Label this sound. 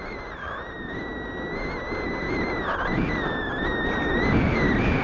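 wind noise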